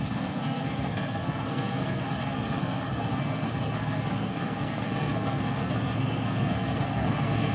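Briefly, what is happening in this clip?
An 8070 combine harvester running steadily while it cuts and threshes ripe rice, growing louder as it comes closer.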